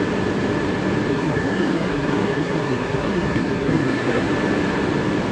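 Steady mechanical hum with an even hiss, unchanging throughout, with no distinct events.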